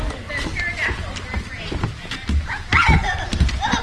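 Footsteps on a hard path, quick and irregular, with a few heavier thumps about two and a half to three seconds in, over indistinct voices.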